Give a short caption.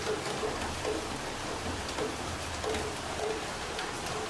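Steady rain falling, with many scattered drop impacts.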